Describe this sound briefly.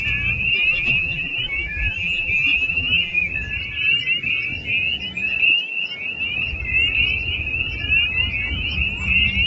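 A dense chorus of small frogs calling, a steady mass of short, high, rising peeps overlapping one another, over a faint low rumble.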